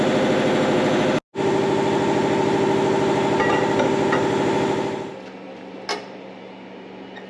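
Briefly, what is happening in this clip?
Shop machine cutting steel pipe stock.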